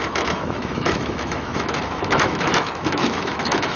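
Pickup truck driving over a rough dirt road, heard from the open bed: wind buffeting the microphone over steady road noise, with frequent rattles and knocks.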